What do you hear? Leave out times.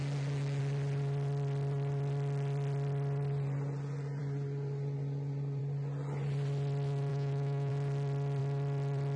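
Small pulse jet engine running steadily: a loud, even drone with a clear low pitch, its exhaust driving a power-extraction turbine.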